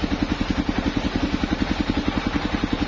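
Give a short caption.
Engine of a homemade circular-saw sawmill running steadily with a fast, even pulsing beat while its large blade spins.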